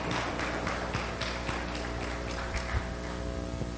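Congregation closing their Bibles: a faint run of quick page rustles and taps that dies away about three seconds in, over a steady low hum.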